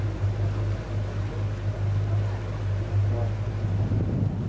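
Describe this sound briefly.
Tour boat's motor running steadily with a low hum, with water rushing past the hull.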